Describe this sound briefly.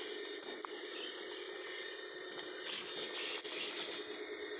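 Night insects trilling in a steady high ring over a lower steady pulsing drone, with a few faint clicks scattered through.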